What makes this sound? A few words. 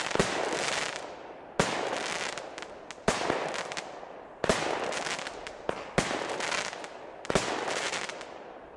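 fireworks battery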